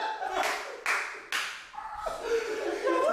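Three sharp hand smacks, the first about half a second in, each under half a second apart, amid men laughing and talking.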